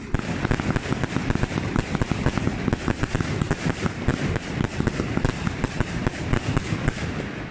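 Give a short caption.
A Volt 'Fullmoon Party' fireworks compound cake of up to 30 mm calibre firing a fast, unbroken string of shots and bursting shells.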